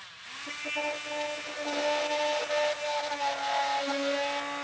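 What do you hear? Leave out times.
Corded RIDGID oscillating multi-tool cutting a half-lap notch into a wooden board.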